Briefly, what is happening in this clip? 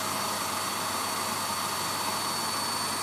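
Small vacuum with a hose and handheld sampling nozzle, used to pull loose pollen and dust off a book's pages.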